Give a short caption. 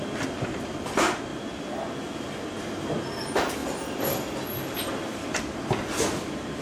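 Steady machine hum with about twenty irregular sharp clicks and knocks as PVC film and paper are handled and positioned on the bed of a high-frequency PVC welding machine.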